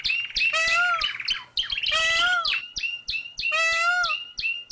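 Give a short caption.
Myiozetetes flycatcher (social-flycatcher type) calling.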